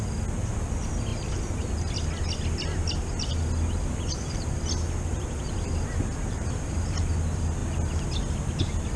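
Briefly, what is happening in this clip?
Creek-side outdoor ambience: a steady high insect hum, with short bursts of high chirping calls scattered through it, over a low rumble.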